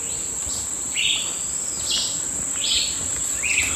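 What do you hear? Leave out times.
Steady high-pitched insect drone.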